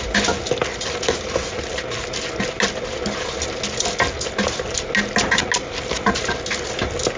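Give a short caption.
Wooden spoon stirring lentils, spices and tomato paste in a stainless steel pot.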